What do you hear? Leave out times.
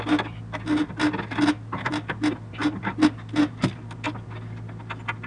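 An angle grinder spins down with a falling whine.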